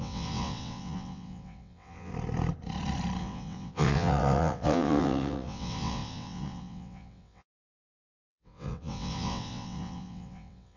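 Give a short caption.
Tiger roaring.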